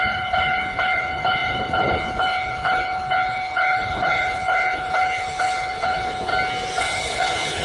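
Japanese railway level-crossing warning bell ringing steadily, about two strikes a second, each ding fading before the next. Low rumble underneath.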